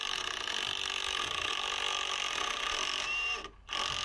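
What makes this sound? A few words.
cordless driver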